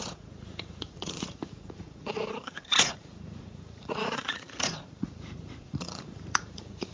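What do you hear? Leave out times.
Domestic cat purring steadily as a soft low rumble, with scattered short clicks and rustles over it.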